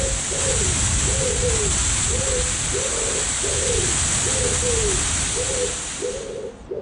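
High-pressure air hissing out of a Hatsan AT44-10 PCP air rifle's cylinder through the discharging cap's bleed hole, the cap's screw holding the valve open to empty the cylinder; the hiss fades and stops near the end as the cylinder runs empty. A low call repeats behind it about every two-thirds of a second.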